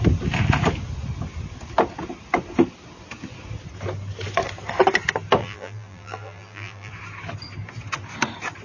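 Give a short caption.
Plastic engine air-filter box being handled: an irregular series of knocks, scrapes and sharp clicks as a new panel air filter is slid into the airbox.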